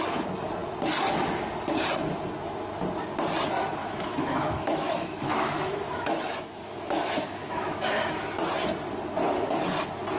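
A spoon stirring and mashing thick boiled wheat (keşkek) with butter in a large stainless-steel pot. It makes uneven scraping strokes with knocks against the pot, about one or two a second.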